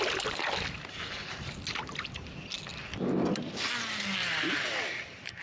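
A small largemouth bass dropped back into the lake, hitting the water with a splash right at the start. After it, quieter water and handling noise with a few sharp clicks, the loudest near the end.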